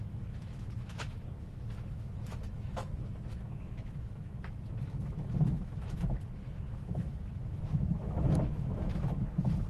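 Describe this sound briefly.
Passenger train running along the track, heard from inside the carriage.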